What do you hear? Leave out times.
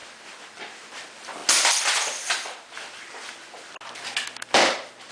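Staged gunfire from toy guns.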